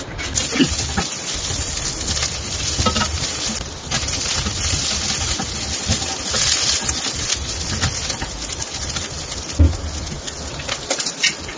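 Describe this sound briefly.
Pieces of boiled pork sizzling in hot oil in a pot.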